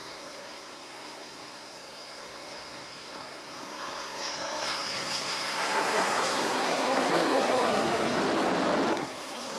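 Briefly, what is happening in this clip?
F/A-18 fighter jet engines running loud on an aircraft carrier deck.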